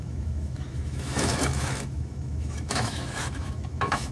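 Three short scraping, rustling handling noises on a workbench, the last with a brief light metallic ring, over a steady low hum.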